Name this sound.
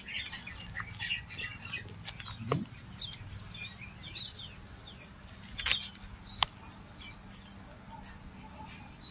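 bird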